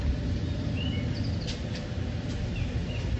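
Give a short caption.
Outdoor background noise, a steady low rumble-like haze, with a few short high bird chirps scattered through it.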